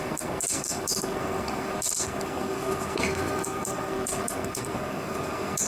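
Small flush-cutting pliers snipping and breaking 3D-printed ABS support material away from a print: a string of irregular sharp clicks and snaps, about a dozen.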